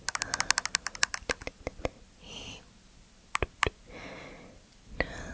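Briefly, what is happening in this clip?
A comb's teeth dragged across the microphone in repeated strokes.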